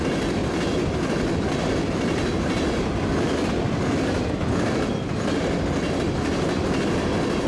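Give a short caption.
Freight train rolling past, its cars' wheels clicking steadily over the rail joints.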